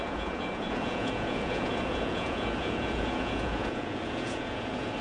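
O scale three-rail model freight train running along the layout's track: a steady rumble of wheels on the rails and the locomotive motors.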